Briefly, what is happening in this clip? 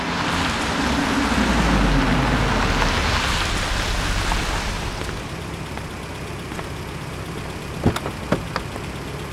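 A Range Rover SUV driving up and stopping.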